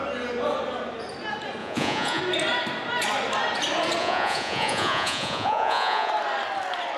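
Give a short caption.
Echoing gym during a volleyball match: players and spectators calling out and shouting, a volleyball bounced and struck.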